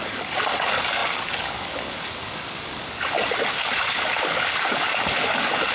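Splashing and sloshing of steps through shallow water and mud: a short bout about half a second in, then a longer run of quick splashes from about two and a half seconds in until near the end.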